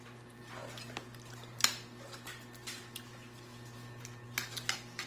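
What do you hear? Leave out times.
Mealtime sounds: scattered clicks and clinks of cutlery and dishes while people eat.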